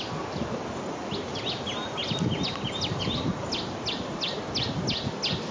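A small bird chirping in short, high, falling notes: a jumbled flurry of them in the middle, then a steady run of about three a second near the end. Soft low rustling runs underneath.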